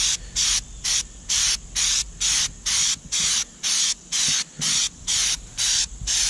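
Flex Seal aerosol spray can spraying in short hissing bursts, about two a second.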